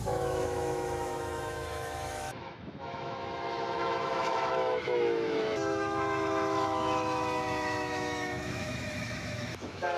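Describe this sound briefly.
Locomotive air horns sounding a series of about five long blasts with short gaps, the chord changing from one blast to the next, over the low rumble of passing trains.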